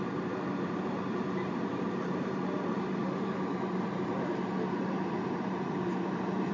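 Steady mechanical hum with a constant low tone over city street noise.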